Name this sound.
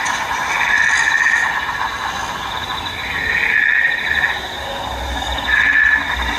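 frog calls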